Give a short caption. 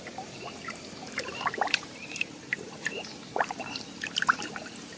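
Shallow muddy water trickling and lapping, with scattered small splashes and drips.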